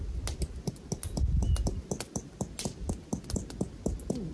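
Rapid, irregular sharp clicks and ticks, several a second, over a low rumble.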